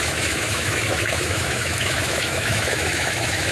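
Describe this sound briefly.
Small creek trickling steadily.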